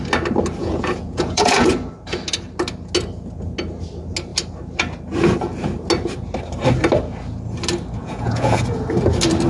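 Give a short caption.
Irregular clinks, clanks and knocks of hand tools and metal parts being handled.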